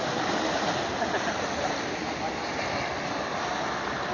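Small sea waves lapping and washing against a rocky shoreline, a steady wash of water with some wind on the microphone.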